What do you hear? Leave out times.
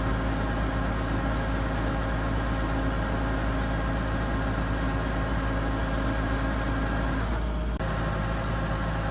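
Kubota DC-70G combine harvester's diesel engine running steadily while its auger unloads grain, a constant hum with higher whining tones. The whine and hiss drop out and come back abruptly several times.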